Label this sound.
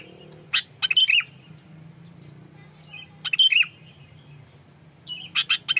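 bulbul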